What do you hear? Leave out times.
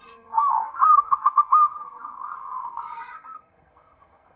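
Zebra dove (perkutut) singing.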